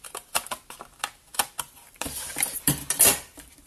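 Paper card being handled and tidied on a craft mat: a run of light clicks and taps, then louder rustling, with one sharp swish of card about three seconds in.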